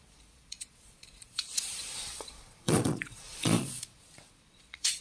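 Handling of a copper-pipe airgun hammer with a bolt through its slot: light metallic clicks and a short scrape, then two dull knocks about three seconds in, and a sharp click near the end.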